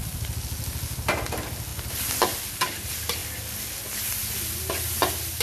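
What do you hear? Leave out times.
Shallots, chilies and garlic sizzling in hot oil in a metal wok, with a metal spatula scraping and clinking against the pan as they are stir-fried.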